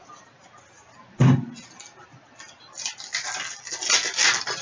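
A single sharp knock about one and a half seconds in, as the stack of cards goes down on the glass tabletop. Then a few seconds of uneven crinkling and rustling of foil trading-card pack wrappers as a pack is pulled from the box.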